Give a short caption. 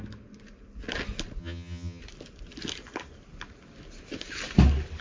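Handling noise from a magnet-fishing magnet and rope: clicks, knocks and scraping as a rusty railroad spike is pulled off the magnet.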